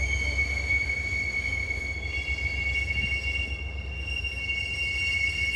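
Freight car steel wheels squealing against the rails: several steady high-pitched tones over a low rumble. Another tone joins about two seconds in, and the squeal stops shortly before the end.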